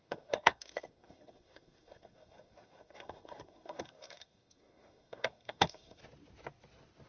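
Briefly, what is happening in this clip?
Small screws being unscrewed by hand with a screwdriver from the plastic bottom cover of a rugged laptop: clusters of light clicks and scrapes as the driver turns, with sharp metallic clinks as loose screws are set down on a pile of screws.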